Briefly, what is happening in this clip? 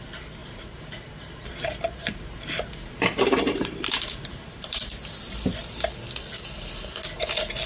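Plastic scraper rubbing and scratching over a vinyl stencil on a glass champagne flute, with small scattered clicks.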